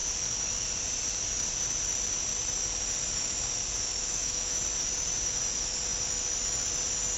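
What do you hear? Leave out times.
Loud, steady high-pitched machine whine, with a fainter steady low hum beneath it.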